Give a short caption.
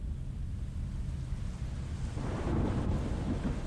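Storm noise.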